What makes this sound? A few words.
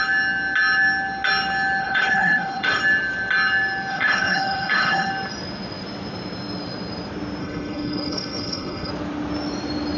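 train bell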